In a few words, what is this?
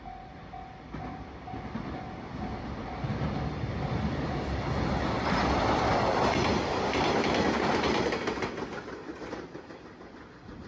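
train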